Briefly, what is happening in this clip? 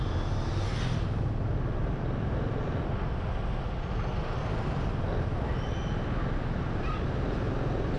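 Riding a motorbike through street traffic: a steady engine running under heavy wind and road rumble.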